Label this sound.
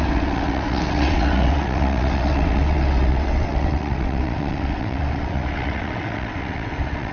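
fire engine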